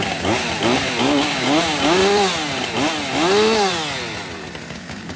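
Husqvarna two-stroke chainsaw, just started after sitting unused for months, revved in quick throttle blips with the pitch rising and falling two or three times a second. Two longer revs follow, then it drops back and fades near the end.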